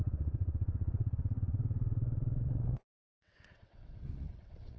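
Royal Enfield motorcycle engine running with an even pulsing beat, about a dozen beats a second. It cuts off abruptly about three seconds in, and a quieter street sound follows.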